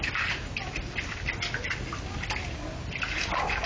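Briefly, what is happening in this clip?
A dog walking through shallow pool water, its paws splashing and sloshing in an uneven patter.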